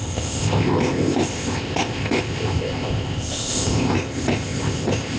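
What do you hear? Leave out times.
Passing Pullman train coaches, their wheelsets clicking over rail joints in quick pairs over a steady rolling rumble.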